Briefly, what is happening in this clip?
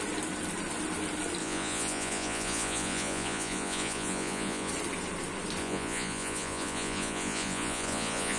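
Flour-coated chicken pieces deep-frying in hot sunflower oil.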